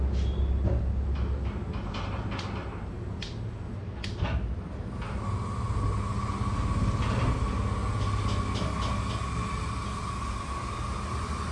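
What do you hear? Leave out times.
Steady mechanical running noise from a gas-fired vertical shawarma rotisserie with its infrared burners lit, a low hum under a broad rush.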